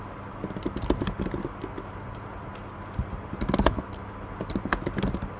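Typing on a computer keyboard: irregular runs of key clicks in short bursts, with a few louder keystrokes about two thirds of the way in. A faint steady low hum runs underneath.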